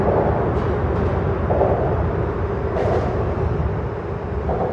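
Freight train led by a BNSF ET44C4 diesel locomotive approaching from a distance, a steady low rumble with no horn.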